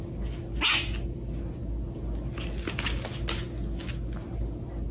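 Cats play-fighting: one short, sharp cry about a second in, then a few faint taps, over a steady low hum.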